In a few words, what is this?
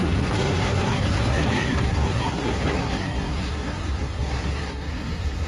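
freight train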